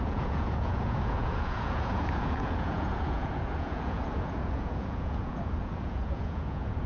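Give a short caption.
Road traffic at a city intersection.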